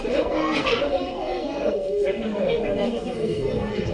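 Children's voices chattering and playing together in a large room, a steady hubbub with no single loud voice.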